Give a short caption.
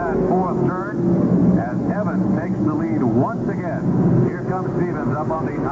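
A pack of modified stock cars racing on a short oval, their V8 engines at full throttle. The pitch of many engines swells and falls continuously as the cars pass and go through the turns.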